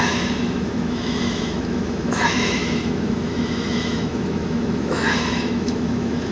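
A person's noisy nasal breathing close to the microphone, three loud breaths about two and a half seconds apart, over a steady low hum.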